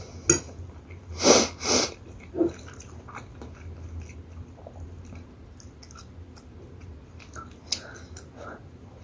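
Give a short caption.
Close-miked chewing of a mouthful of fried rice.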